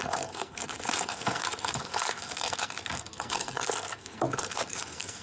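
Aluminium foil wrapping crinkling and crackling as it is peeled off a small tin by hand.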